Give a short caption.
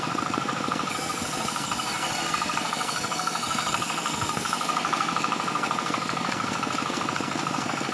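Sawmill saw running and cutting teak planks: a loud, steady machine noise with a continuous whine. The high hiss drops away and returns a few times as the cut changes.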